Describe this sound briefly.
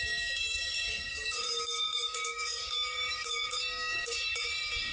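Cowbells on grazing cattle clanking and ringing irregularly, several bells at different pitches.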